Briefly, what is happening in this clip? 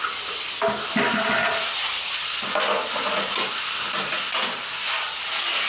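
Water running steadily from a hand-held shower head onto a tiled floor, with several sharp plastic knocks and clatters as the canister filter's head and media basket are taken apart for rinsing.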